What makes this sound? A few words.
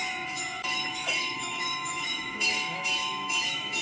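bell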